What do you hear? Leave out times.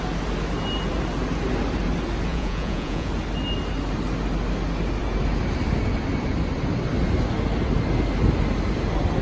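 Steady background rumble and hiss of a large indoor transit concourse, picked up by a hand-held phone microphone while walking, with a few faint short beeps, some of them as the fare gates are passed.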